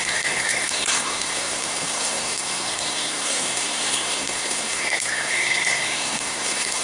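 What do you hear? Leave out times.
Knife whittling a green wood stick: sharp, irregular clicks of the blade biting into the wood.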